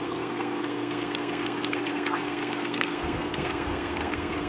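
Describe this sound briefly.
Motorboat engine droning steadily at one pitch under way, with water rushing and splashing along the hull.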